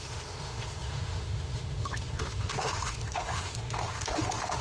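A hooked black drum splashing and thrashing at the water's surface beside the kayak, in short irregular splashes that pick up about two seconds in.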